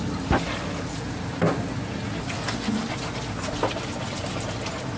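Tap water running onto raw pig's trotters in a stainless-steel sink as gloved hands scrub them, with two sharp knocks, about half a second and one and a half seconds in, and a few lighter clicks later.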